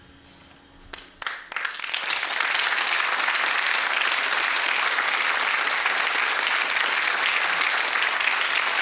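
Theatre audience applauding: clapping breaks out about a second in over a faint low hum, swells within a second and then holds steady and loud.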